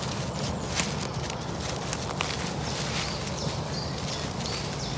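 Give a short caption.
Footsteps and rustling through dense leafy woodland undergrowth, in irregular clusters of soft crackles and brushing, over a faint steady low hum.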